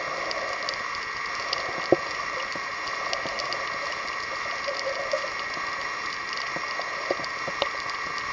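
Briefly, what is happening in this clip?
Underwater ambience picked up by the camera's microphone below the surface.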